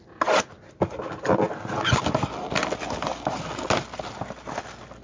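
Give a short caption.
Trading-card packaging being handled and opened: light clicks and shuffling of cards and cardboard.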